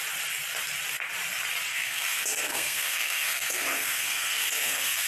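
Chopped onion, capsicum and tomato sizzling steadily in hot oil in a metal kadai, with a metal spatula stirring and scraping against the pan a few times.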